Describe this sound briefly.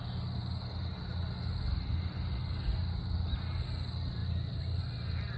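Rural outdoor ambience: wind rumbling on the microphone.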